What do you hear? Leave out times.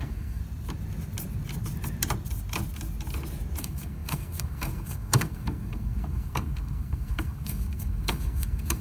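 Small, irregular metallic clicks and taps from a screwdriver and wires being worked into the terminals of a circuit breaker in an electrical panel.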